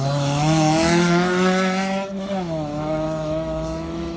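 Small 4x4 SUV's engine revving hard under load, its pitch climbing for about two and a half seconds, dipping briefly, then pulling steadily as it drives on loose dirt.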